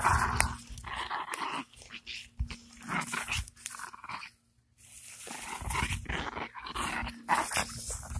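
Chihuahua growling in irregular bursts as it bites and tugs at a jeans leg, with rustling of fabric and steps on grass; the sounds stop briefly about halfway through.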